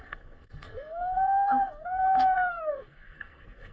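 Two long voice-like calls, one right after the other, each rising and then falling in pitch.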